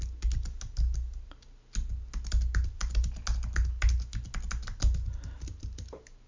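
Typing on a computer keyboard: rapid runs of keystroke clicks, with a short pause a little over a second in, stopping near the end.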